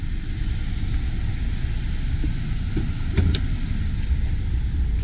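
Wind buffeting the microphone: a loud, uneven low rumble, with a couple of faint clicks about three seconds in.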